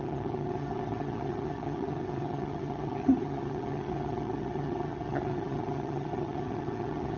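A faint, steady hum made of several constant low tones, like room or appliance hum. A single short sound comes a little under three and a half seconds in.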